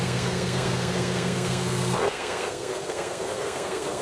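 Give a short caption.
Motorboat engine running at speed, with wind on the microphone and the rush of water along the hull.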